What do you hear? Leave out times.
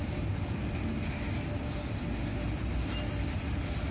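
Freight train rolling slowly past with a steady low rumble and a few short, high wheel squeals.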